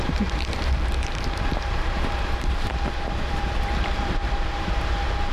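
Electric fan running close by, its air stream blowing across the microphone as a steady rushing rumble with a constant hum.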